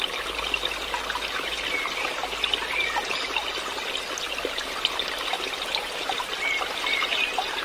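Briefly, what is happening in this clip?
Steady trickling and burbling of a running stream, a continuous water ambience behind the painting.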